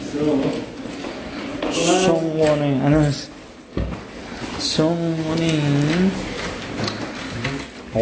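Locker doors knocking and clicking as they are opened and shut, with a couple of short knocks in the middle, amid men's voices talking.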